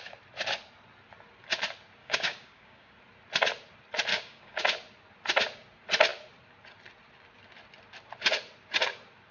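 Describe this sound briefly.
A cylinder of Vietnamese fortune sticks (ống xăm) being shaken for a divination, the sticks clattering against each other and the cup in sharp rhythmic strokes.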